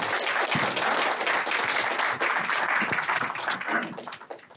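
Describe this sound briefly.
Audience applauding.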